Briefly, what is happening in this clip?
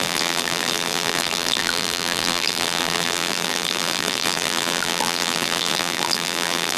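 Running water in a steady rush, with many small drips and drops scattered through it.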